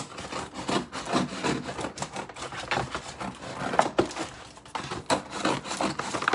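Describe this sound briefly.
Scissors cutting through a cardboard shipping box and its packing tape, with the flaps being pulled apart: irregular scraping, snipping and rustling of cardboard.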